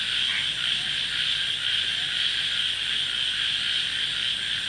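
Steady night-time chorus of frogs and insects, faint and unbroken, with a low hum underneath that cuts off suddenly at the very end.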